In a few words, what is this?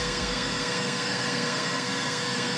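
electrical hum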